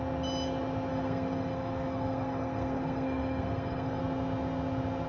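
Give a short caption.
Otis hydraulic elevator descending with a steady hum.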